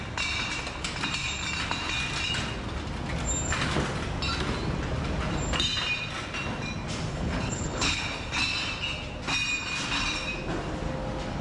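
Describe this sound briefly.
Shoe factory production-line machinery running.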